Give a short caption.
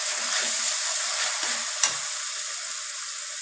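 Onion-and-spice masala sizzling in oil in a metal kadai while a steel spatula stirs and scrapes through it in quick strokes.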